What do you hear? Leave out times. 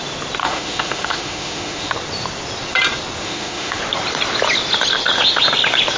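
Scattered clicks, taps and knocks of camping kit being handled: a metal cook set and fuel bottle.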